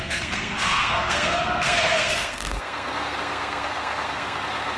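Players shouting and sharp knocks echoing around an indoor ice rink, cut off about two and a half seconds in. Then the steady noise inside a moving motorcoach, with a low engine rumble coming up near the end.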